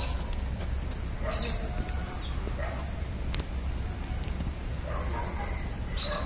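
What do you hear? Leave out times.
Steady high-pitched insect trill, a continuous finely pulsing note like crickets.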